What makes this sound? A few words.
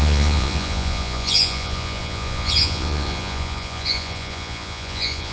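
garbage truck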